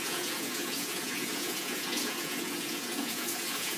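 Bath tap running steadily, water filling a tub with an even hiss.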